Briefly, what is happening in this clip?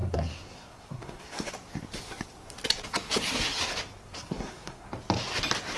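Handling of shipping packing.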